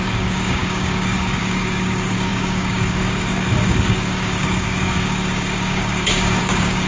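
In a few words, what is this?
engine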